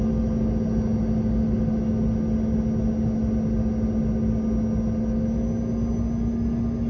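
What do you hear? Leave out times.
Cabin noise inside a Bombardier CRJ200 regional jet on approach: the steady drone of its rear-mounted CF34 turbofans and airflow, with a strong steady hum over a low rumble and faint high whines.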